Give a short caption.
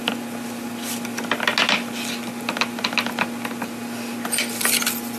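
Scattered light clicks and taps, with brief rustles, from fingers pressing raw pie dough into a pie pan and working it against the rim. A faint steady hum runs underneath.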